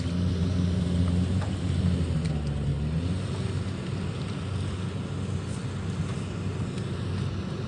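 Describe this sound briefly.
Kubota DC-70 combine harvester's diesel engine running steadily under load as the machine crawls through soft, sticky mud.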